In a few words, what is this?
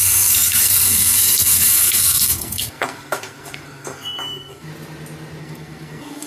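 running water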